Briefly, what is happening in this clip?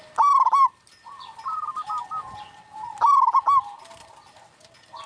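Local zebra dove (perkutut) singing without pause.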